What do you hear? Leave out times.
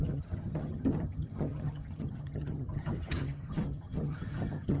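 Wind buffeting the microphone in a low, uneven rumble on an open boat.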